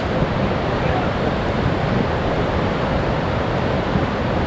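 Steady, unbroken rushing of a swollen, muddy river in flood after heavy rain.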